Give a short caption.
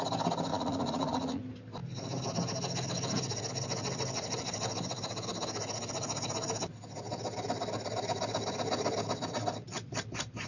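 Hand scraping and scrubbing on the rusty parts of an antique hand plane being cleaned. It comes as a string of short clips that cut off abruptly, with quick back-and-forth strokes in places.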